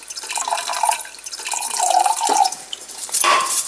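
Water running from a kitchen tap into a stainless steel sink and into a small brass pot being filled under it, splashing unevenly, with one louder burst of sound about three and a half seconds in.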